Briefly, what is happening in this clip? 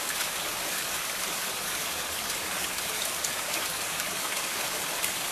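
Steady rain-like hiss, even throughout, with a faint scattered patter of tiny ticks.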